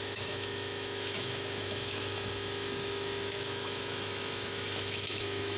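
Chickpea-flour-battered naan deep-frying in hot oil with a steady sizzle over a low hum, with a couple of light clicks from the metal tongs turning it.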